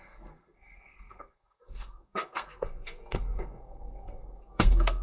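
Hands working the lid of a plastic Chalk Couture paste jar: faint scraping, then a few short clicks, with a sharp knock near the end.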